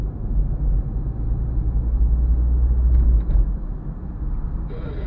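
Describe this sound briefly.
Car cabin noise while driving: a steady low rumble of engine and tyres that swells and eases with speed.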